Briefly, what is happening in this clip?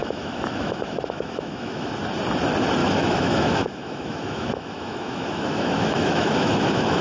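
Muddy floodwater rushing and churning in a fast torrent.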